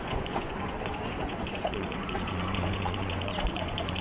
Kunkel Lake, Ouabache State Park, Bluffton, IN, USA - Sounds from the beach, a paddleboat, and a cicada, Ouabache State Park, Bluffton, IN 46714, USA
Sounds from the beach, a paddleboat, and a cicada at Ouabache State Park. Recorded at an Arts in the Parks Soundscape workshop at Ouabache State Park, Bluffton, IN. Sponsored by the Indiana Arts Commission and the Indiana Department of Natural Resources.
Indiana, USA, 21 July